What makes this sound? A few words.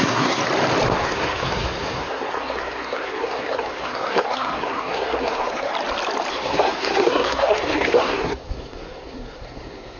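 river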